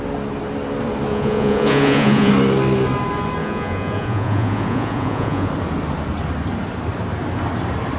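City street traffic: a car passes close by with engine hum and tyre noise, loudest about one and a half seconds in, followed by a steady low engine hum from idling and passing vehicles.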